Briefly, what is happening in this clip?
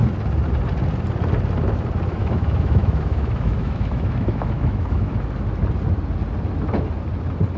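Jaw crusher crushing stone: a steady low rumble thick with rapid, irregular cracking of breaking rock.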